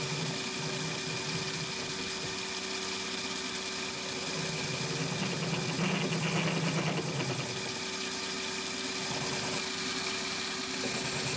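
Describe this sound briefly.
Chinese mini lathe, driven by a three-phase motor on a variable frequency drive, running steadily while a tool faces off the rough-sawn end of a hard steel bar. A constant high whine runs throughout.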